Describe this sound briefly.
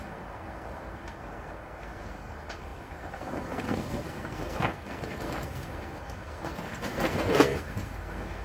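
Scattered metallic clicks and taps of chuck keys turning the jaw screws of a four-jaw lathe chuck, as opposing jaws are backed off and snugged to centre the work, over a steady low hum.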